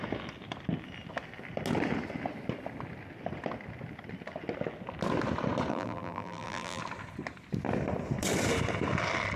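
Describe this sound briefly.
Distant fireworks going off: a dozen or more sharp bangs at irregular intervals, each trailing off.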